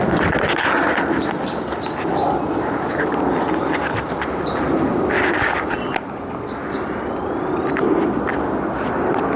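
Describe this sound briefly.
Rustling and footsteps of a person moving through undergrowth and leaf litter, with a few sharp clicks and knocks along the way. Birds chirp now and then.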